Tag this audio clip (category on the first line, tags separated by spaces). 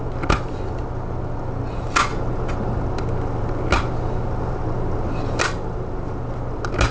Sound effects > Objects / House appliances
case close